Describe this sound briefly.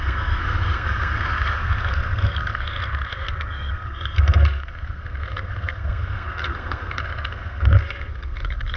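Airflow of paragliding flight buffeting the camera's microphone, a steady rushing wind noise.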